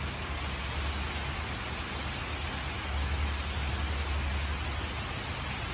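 Steady rain with an even hiss, over a low rumble that grows stronger about two and a half seconds in.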